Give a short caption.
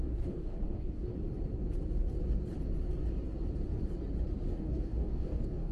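Cabin noise inside an Airbus A321 taxiing: a steady low rumble from the engines at taxi power and the aircraft rolling on the taxiway, with a faint steady high whine above it.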